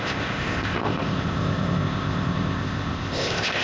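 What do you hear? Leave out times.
A small utility vehicle's engine idling steadily.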